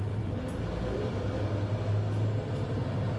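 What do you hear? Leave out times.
Mercedes-Benz Citaro C2 Ü Hybrid bus's diesel engine idling steadily with the bus at a standstill, a deep hum heard inside the passenger compartment.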